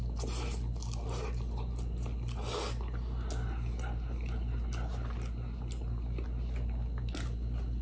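Close-up chewing of chili cheese fries: wet mouth sounds and small clicks. A plastic fork scrapes in the foam takeout box about two and a half seconds in. A steady low hum runs underneath.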